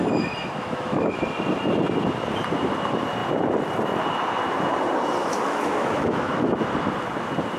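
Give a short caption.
Freight train of box wagons rolling past behind a Class 66 diesel locomotive, with steady high-pitched wheel squeal over a rumble and irregular clanks and knocks from the wagons.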